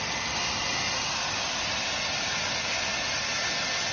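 Blow dryer running steadily while the dog's wet coat is dried and combed, a constant even rushing noise.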